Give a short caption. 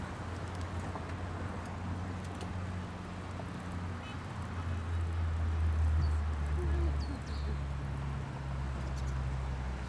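Steady wind and road noise from riding a bicycle over a bridge.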